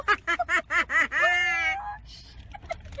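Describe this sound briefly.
A woman laughing.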